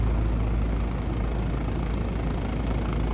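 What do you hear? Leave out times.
MD Helicopters MD 530F light turbine helicopter hovering: steady rotor and turbine noise.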